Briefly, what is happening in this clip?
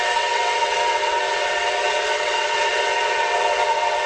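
Steam locomotive's chime whistle blowing one long blast of several notes at once.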